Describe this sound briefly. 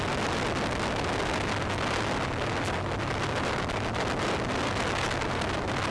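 Harley-Davidson V-twin engine running steadily at cruising speed while riding, with heavy wind rushing over the microphone.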